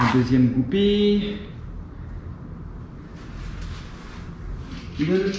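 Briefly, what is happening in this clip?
A man's voice in two short bursts, with one sharp click just before the first.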